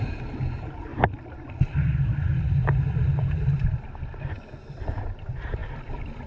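Muffled underwater rumble of a scuba diver's regulator bubbles, coming in two long surges a couple of seconds each and then easing off, with a few sharp clicks.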